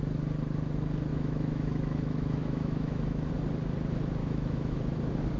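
Royal Enfield Bullet single-cylinder motorcycle engine running steadily under way, a low, even hum that holds one pitch throughout, with wind and road noise.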